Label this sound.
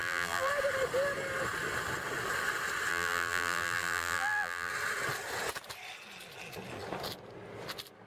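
zipline trolley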